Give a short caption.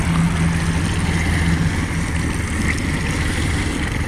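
Small motorboat engine running with a steady low hum, with wind buffeting the microphone and water lapping.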